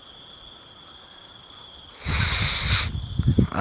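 A steady high-pitched whine runs in the background. About two seconds in comes a short, loud burst of rustling noise, and a voice starts speaking near the end.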